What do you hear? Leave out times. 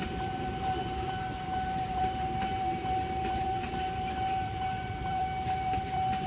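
Passenger train coaches rumbling and clattering over the rails at a level crossing, while the crossing's warning alarm sounds as a steady high tone.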